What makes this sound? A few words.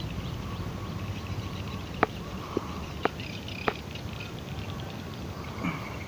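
plastic fitting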